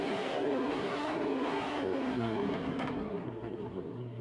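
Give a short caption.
Old Ford 3-litre V6 petrol engine revved by hand at the throttle linkage.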